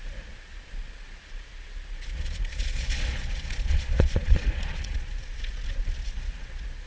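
Snowboard sliding and scraping over packed snow, with wind rumbling on the action camera's microphone. The scraping grows louder from about two seconds in to about five, with a couple of knocks near the middle.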